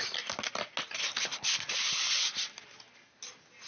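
Paper and card being handled: a quick run of crackles and taps in the first second, then a brief rustle of paper sliding, dying down after about two and a half seconds.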